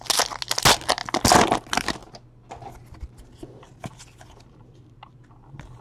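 A baseball card pack's wrapper torn open by hand, crinkling and tearing loudly for about two and a half seconds. Then come light scattered clicks as the cards are handled and flipped through.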